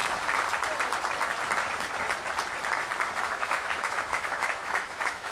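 Large crowd clapping, dense at first and thinning out near the end.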